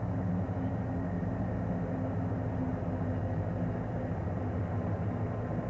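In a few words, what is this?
diesel locomotive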